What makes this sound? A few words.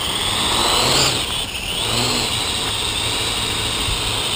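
drone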